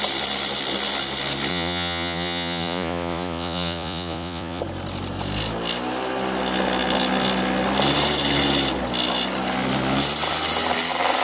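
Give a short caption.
Small motor scooter engine running under way, its pitch climbing and falling again several times as the rider speeds up and slows down, over a steady rushing hiss of wind on the microphone.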